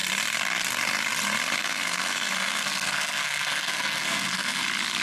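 Mega truck's engine running hard over dirt hills, a loud steady roar whose pitch rises and falls as the throttle is worked.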